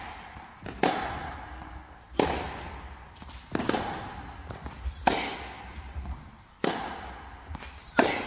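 Tennis ball struck by rackets in a rally, six hits about a second and a half apart, each echoing in the indoor hall, with a few fainter ticks between.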